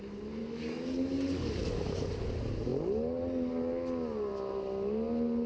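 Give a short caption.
Boat engine running under way, its pitch dipping and rising several times as the throttle changes.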